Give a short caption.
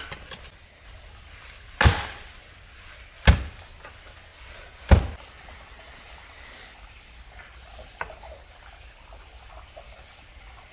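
Wood being chopped.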